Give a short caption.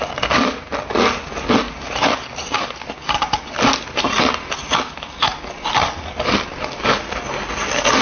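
Close-miked biting and chewing of porous, frosty ice chunks: a fast, uneven run of crisp crunches and cracks.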